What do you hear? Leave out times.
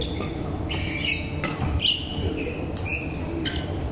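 Court shoes squeaking on a wooden sports-hall floor as badminton players move, many short high squeaks.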